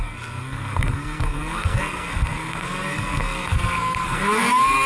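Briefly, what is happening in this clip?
Snowmobile engine heard from the rider's seat, revving up and down as the sled rides, with frequent sharp thumps.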